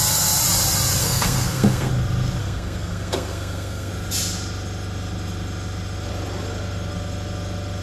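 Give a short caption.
CNC milling machine cutting cold-rolled 1018 steel with a half-inch carbide end mill spinning at 6,000 rpm: a steady, loud, high-pitched cutting noise over a low machine hum.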